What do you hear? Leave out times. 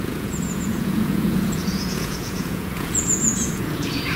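Woodland birds calling and chirping.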